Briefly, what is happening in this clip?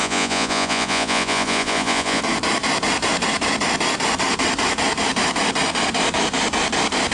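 Ghost-hunting spirit box sweeping through radio stations: a steady hiss of static chopped into rapid, even pulses.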